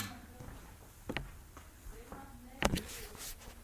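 Low, indistinct voices in a small room, with clicks and handling noise from the recording phone being picked up and moved. The loudest moment is a knock about three quarters of the way through.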